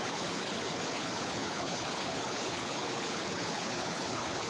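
Floodwater rushing down a street in a fast muddy torrent, a loud steady wash of water noise with no let-up.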